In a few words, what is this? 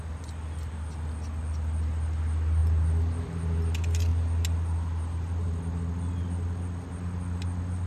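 vehicle engine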